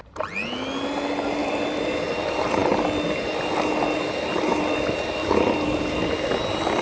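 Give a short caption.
A few light taps.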